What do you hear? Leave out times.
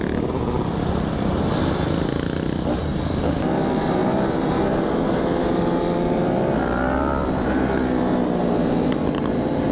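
Kawasaki Z125 Pro's small single-cylinder engine running under throttle on the move.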